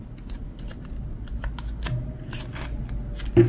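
Light clicks and taps of metal button-pin parts being turned and handled in the fingers, irregular throughout, with a couple of slightly louder taps near the end.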